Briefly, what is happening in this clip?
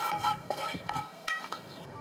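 A wooden spatula scrapes sautéed onions out of a frying pan onto a stainless steel plate. It makes a series of sharp clinks and knocks that each ring briefly as the spatula and pan strike the plate.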